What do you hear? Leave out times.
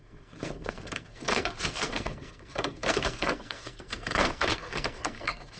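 Plastic packaging crinkling and rustling as hexagonal action-figure display bases are pulled out of a cardboard box, with sharp clicks of the bases knocking together. A few separate clicks come first.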